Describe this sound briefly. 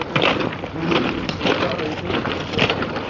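Footsteps of several people walking on railway track ballast, an irregular crunching of loose stones underfoot.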